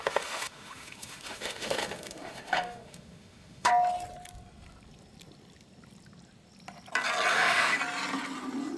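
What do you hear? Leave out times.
Metal cooking vessels clanking and clinking several times as goatfish are tipped into a large pot of curry.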